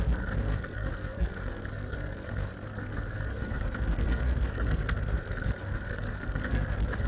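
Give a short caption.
PGO 250 buggy engine with a Malossi CVT variator, running hard at steady revs as the buggy laps a rough dirt circuit.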